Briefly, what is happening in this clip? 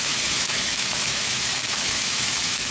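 Diced vegetables (onion, garlic, carrot, celery and tomato) sizzling as they are sautéed in olive oil in a frying pan and stirred with a spatula. There is a steady sizzle.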